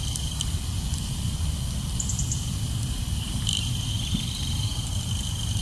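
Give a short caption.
Outdoor evening ambience: steady high-pitched insect chirring, crickets, over a low rumble of wind noise.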